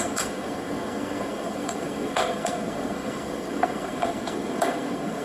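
Screwdriver and metal parts clicking as a CPU heatsink is screwed down onto its mounting brackets: about nine short, sharp clicks at irregular spacing, two of them louder, about two and four and a half seconds in.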